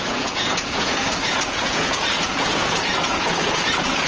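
Foot-treadled tweed loom running, a dense, steady mechanical clatter of the shuttle and beater working.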